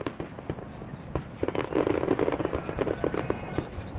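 Aerial fireworks shells bursting: scattered single bangs, then a dense run of rapid crackling reports in the middle, and another single bang near the end.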